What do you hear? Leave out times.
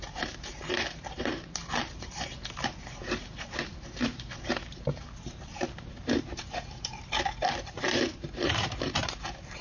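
Hard ice being bitten and chewed: a run of sharp crunches and cracks, with a metal spoon scooping crushed ice in a plastic tub.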